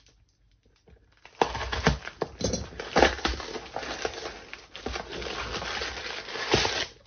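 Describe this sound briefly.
Clear plastic wrapping around a small cardboard box crinkling and tearing as it is slit with a small blade and pulled off.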